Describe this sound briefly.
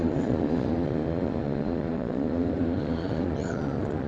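Train running on the rails at a station, a steady rumble with a low hum that gradually grows quieter.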